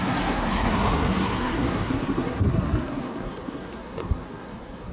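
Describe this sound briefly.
A car passing on the road.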